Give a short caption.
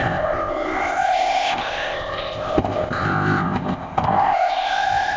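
Lamborghini Aventador SVJ's naturally aspirated V12, with a Gintani F1 exhaust, accelerating hard through the gears: the pitch climbs, drops sharply at each shift and climbs again several times.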